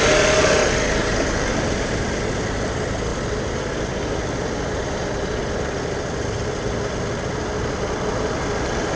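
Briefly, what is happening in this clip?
Steady city traffic noise around a scooter waiting at a red light.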